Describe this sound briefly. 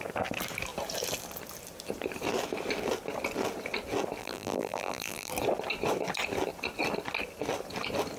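Close-miked crunching and chewing of crispy boneless fried chicken, with irregular crisp bites throughout.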